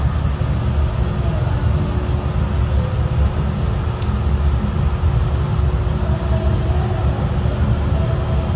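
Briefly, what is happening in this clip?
Steady low roar of a glassblowing studio's furnaces and fans.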